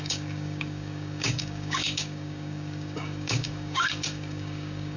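Spring-loaded solder sucker (desoldering pump) snapping as it fires three times, about two seconds apart, pulling molten solder out of plated-through PCB holes. Each snap is followed about half a second later by shorter clicks and a scrape from handling the pump. A steady low hum runs underneath.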